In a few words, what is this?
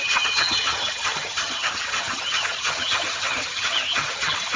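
bird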